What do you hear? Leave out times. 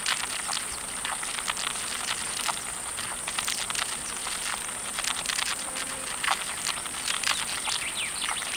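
Irregular faint ticking and scratching of blue death feigning beetles' feet on sand and on the camera, over a steady high-pitched whine.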